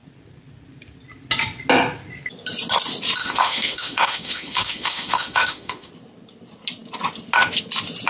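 Wooden pestle knocking and a metal spoon clinking and scraping in a clay mortar, pounding and mixing the seasonings for papaya salad. Quiet at first, then a dense run of rapid knocks and clinks for about three seconds, a pause, and a shorter run near the end.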